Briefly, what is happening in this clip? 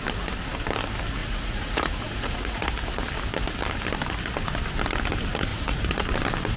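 Steady heavy rain, with big drops tapping irregularly and densely on a clear plastic umbrella held overhead.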